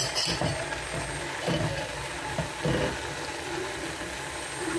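Two quick, sharp clinks of a utensil against a metal pot near the start, then only faint, steady background noise.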